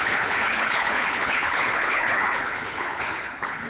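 Audience and panel applauding with hand claps, dying away about three and a half seconds in.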